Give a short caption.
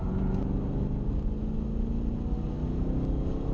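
Chevrolet Camaro SS's 6.2-litre V8 under hard acceleration on a race track, heard from inside the cabin, its engine note climbing steadily in pitch.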